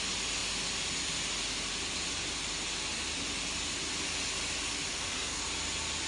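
Martin Group continuous fusing press running, with its conveyor belt moving: a steady hiss over a low hum.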